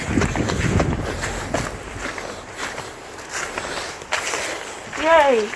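Footsteps on a grass lawn with the rumble of a handheld camera being carried along, strongest in the first two seconds, and a short voice sound about five seconds in.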